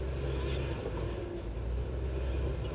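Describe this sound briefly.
Shantui crawler bulldozer working.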